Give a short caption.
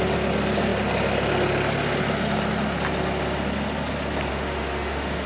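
Loader's engine running steadily as it carries and lowers a car.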